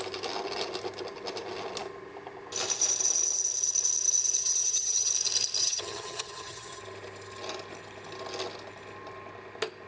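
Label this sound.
drill press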